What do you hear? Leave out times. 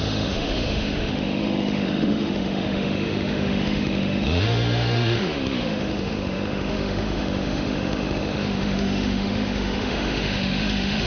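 Stihl chainsaw running at high revs with two brief dips in pitch.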